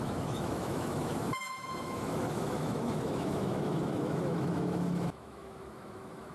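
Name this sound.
bus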